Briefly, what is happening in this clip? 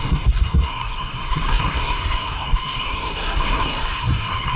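Water rushing and splashing with wind buffeting the microphone, and a few scattered knocks.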